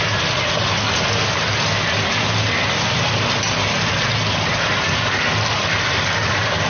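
Masala-coated surmai (king mackerel) pieces sizzling in hot oil on a flat iron tawa, with a steady low hum beneath and one sharp click about three and a half seconds in.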